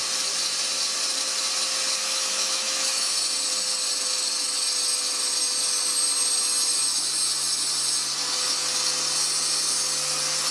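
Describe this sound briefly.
Small router on a homemade lathe copying attachment, milling a spinning wooden blank down to a cylinder on a Corvette 71 mini wood lathe.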